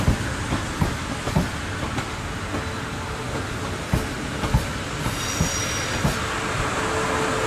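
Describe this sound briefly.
Class 450 Siemens Desiro electric multiple unit running into the platform and slowing almost to a stop.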